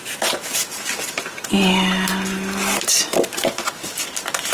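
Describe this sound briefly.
Cardstock and paper being handled on a tabletop.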